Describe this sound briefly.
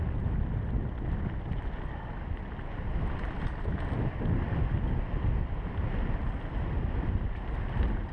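Wind rumbling on a chest-mounted GoPro's microphone and mountain-bike tyres rolling fast over loose gravel and stones on a descent, with scattered clicks and rattles from the bike over rough ground.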